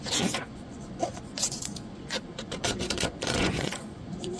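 Pages of a graphic novel being turned and handled by hand: several brief, faint papery rustles and brushes.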